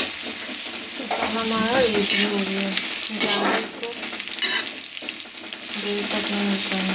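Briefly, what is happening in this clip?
Garlic cloves, dried red chillies and cumin, fennel and coriander seeds sizzling steadily in hot mustard oil in a steel kadhai, tempering before they go into the vinegar. A steel ladle stirs them, clicking and scraping against the pan many times.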